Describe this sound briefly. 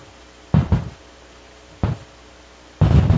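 Handling noise on a handheld microphone.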